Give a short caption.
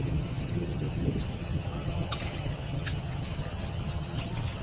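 A chorus of cicadas buzzing in a steady, unbroken high-pitched drone, over a low background rumble.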